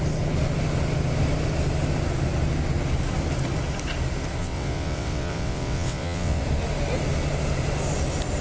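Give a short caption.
Tour coach's engine and road noise heard from inside the cabin: a steady low drone.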